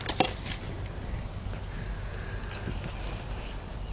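Hands pressing and tucking potting soil around a plant's root ball in a concrete urn: soft rustling, with a few light crackles in the first second and a half.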